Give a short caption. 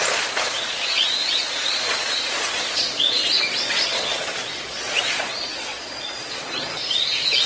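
Small birds chirping repeatedly in short, high notes.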